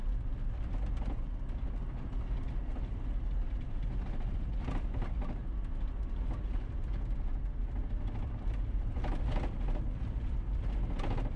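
A vehicle driving on an unsealed outback dirt track: a loud, steady low rumble of engine and tyres, with several short clattering knocks a few seconds apart.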